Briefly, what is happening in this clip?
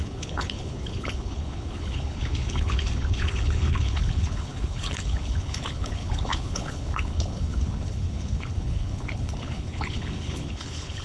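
Wind rumbling on the microphone, with irregular faint clicks and ticks scattered throughout.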